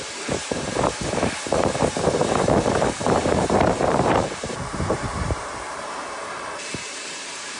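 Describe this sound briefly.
Hand-held hair dryer blowing steadily during a round-brush blow-dry.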